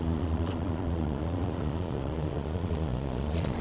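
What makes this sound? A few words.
car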